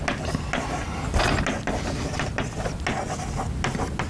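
Chalk writing on a blackboard: an irregular run of sharp taps and short scratchy strokes, with one longer scrape about one and a half seconds in.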